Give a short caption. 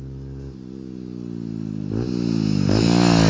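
Honda CBF motorcycle with an Akrapovič exhaust accelerating up to and past, its note rising in pitch with several short breaks.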